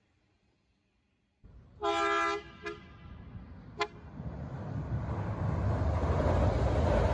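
A train horn gives one short blast about one and a half seconds in, then two brief toots. After that comes the rumble of an approaching train, growing steadily louder.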